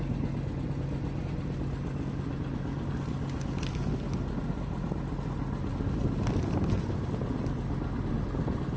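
Fishing boat's engine running at a steady low drone, with a few light knocks about three and a half and six and a half seconds in.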